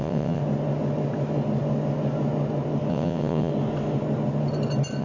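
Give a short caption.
A steady low machine hum.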